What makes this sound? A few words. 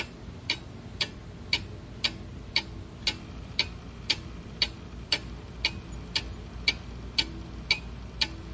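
ticking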